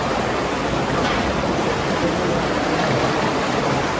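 Flowing river water, a steady even wash of noise.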